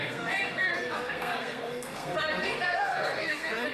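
Speech only: people talking, with crowd chatter behind.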